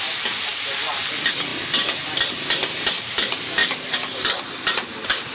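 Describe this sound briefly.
Wide flat rice noodles sizzling in a hot wok with steady hissing steam.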